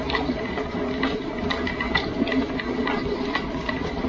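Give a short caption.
Background ambience of a busy walkway: scattered light clicks and taps over faint distant voices and a low steady rumble.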